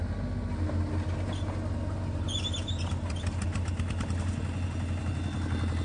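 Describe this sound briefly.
Small diesel engine of construction machinery running steadily at idle, with a low, even pulsing.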